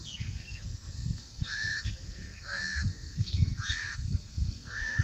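A bird calls four times, each a short arched note about a second apart, with fainter higher chirps from other birds, over a low rumble.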